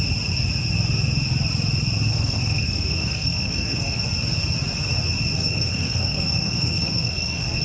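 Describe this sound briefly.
Steady, high-pitched insect drone, several even tones held without a break, over a low continuous rumble.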